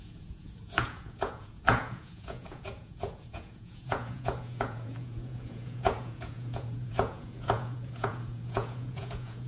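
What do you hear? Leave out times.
Kitchen knife chopping green bell pepper and onion on a wooden slab cutting board, the blade knocking on the wood in uneven strokes.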